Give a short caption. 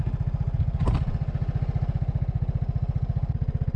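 Vespa Primavera scooter's single-cylinder engine idling just after start-up, a steady, rapid low pulsing.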